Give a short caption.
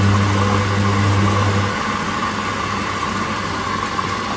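Hoover-built Teco 9 kg front-loading washing machine tumbling its load.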